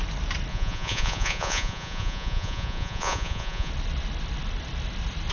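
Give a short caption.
Computer keyboard typing: scattered keystrokes in short runs.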